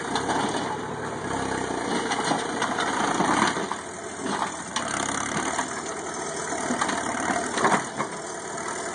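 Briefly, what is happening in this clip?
Caterpillar crawler loader's diesel engine running steadily as the machine works and moves on its tracks.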